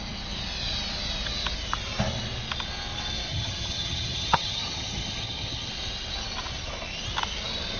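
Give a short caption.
Small quadcopter drone's motors and propellers whining, the pitch rising and falling as it manoeuvres, over a low rumble of air noise.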